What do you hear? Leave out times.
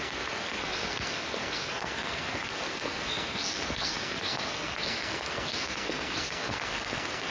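Steady rain falling through forest foliage, an even hiss with scattered close, sharper drop ticks.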